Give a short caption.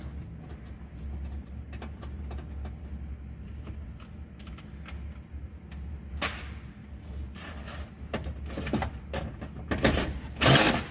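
Hand work on car parts: scattered clicks and knocks of parts and tools being handled.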